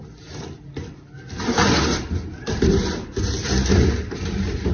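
Green painter's tape being pulled off the roll in strips to hold glued foam down on a boat seat base, in several rough ripping pulls.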